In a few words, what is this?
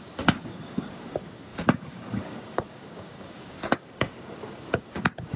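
fireworks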